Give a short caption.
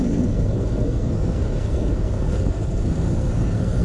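Off-road vehicle engine running under constantly changing throttle.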